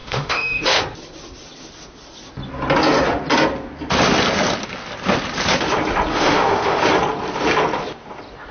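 Tarp cover rustling off a steel barbecue grill, then the metal cooking grate clanking as it is lifted. Charcoal rattles for several seconds as it is poured from a paper bag into the firebox, stopping about a second before the end.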